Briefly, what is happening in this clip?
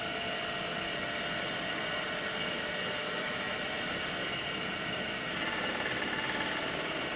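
Horizontal milling machine running steadily, its arbor-mounted cutter spinning while cutting V-shaped teeth in a brass carriage-clock contrate wheel.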